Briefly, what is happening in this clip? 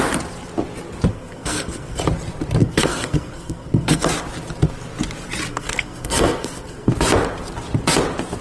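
A kitchen knife cutting an apple on a cutting board.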